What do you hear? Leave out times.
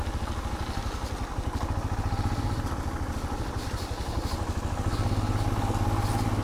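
Motorcycle engine running steadily at low speed, heard from on board the bike as it crawls along a rough, muddy road.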